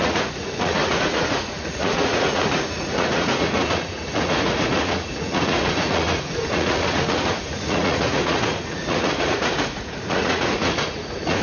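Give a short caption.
Freight train of covered hopper cars rolling past.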